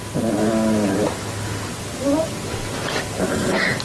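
A small dog growling: one steady growl about a second long near the start, then a few short, fainter sounds.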